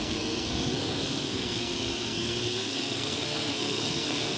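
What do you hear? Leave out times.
Multirotor drone's motors and propellers whirring close to its onboard camera, the pitch dropping as it slows and descends.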